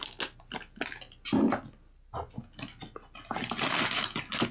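Sealed plastic accessory bags crinkling and rustling as they are pulled by hand from a carrying case's mesh pocket, in several short rustles.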